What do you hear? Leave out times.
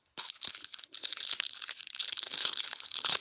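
A foil hockey card pack being torn open and crinkled in the hands.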